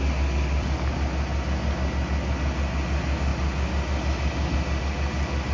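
Fire truck engine running at idle: a steady low rumble with an even, rapid throb.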